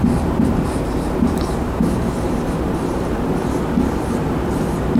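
Whiteboard marker writing on a whiteboard: a few short taps and light strokes as the letters are formed.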